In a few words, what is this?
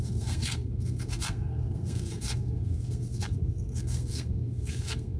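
trading cards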